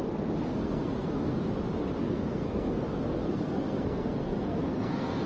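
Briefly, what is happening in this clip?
Steady rush of a fast river current with whitewater rapids close by, the river running high.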